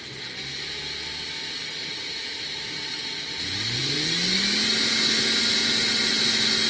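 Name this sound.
combine harvester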